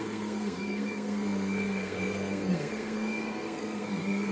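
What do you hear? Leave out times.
Kirby Sentria upright vacuum running over carpet.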